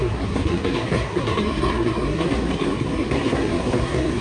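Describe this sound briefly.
Tobu Urban Park Line electric commuter train pulling out of the station with a steady rumble.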